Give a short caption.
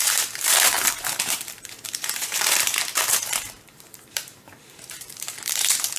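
Foil trading-card pack wrappers crinkling and tearing as they are ripped open by hand, in three bouts of rustling with short pauses between.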